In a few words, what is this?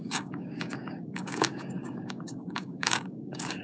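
beads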